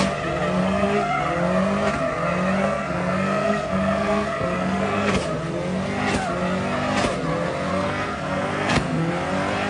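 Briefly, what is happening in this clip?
Suzuki Samurai running hard with its tyres squealing.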